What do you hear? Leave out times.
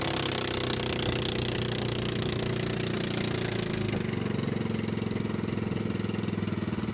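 Small engine of a motorized outrigger boat running steadily under way, with water rushing past the hull.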